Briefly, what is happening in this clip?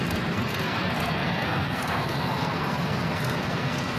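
McDonnell Douglas MD-80-series jet airliner taxiing, its rear-mounted Pratt & Whitney JT8D turbofans running at low power with a steady rumble and a faint whine.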